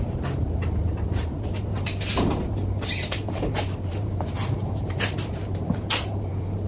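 Scattered light knocks, taps and rustles of a wooden board and a cordless drill being handled against a wooden frame, over a steady low hum.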